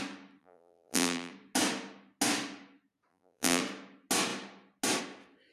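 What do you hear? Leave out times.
A drumstick beating a round metal biscuit tin in a steady rhythm, mostly in groups of four quick hits with a short pause between groups, each hit ringing briefly.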